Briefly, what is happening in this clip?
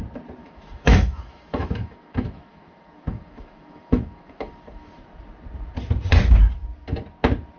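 Pliers prying glued-down model railway track up from the baseboard: irregular sharp clicks, ticks and small snaps of plastic sleepers and track coming loose.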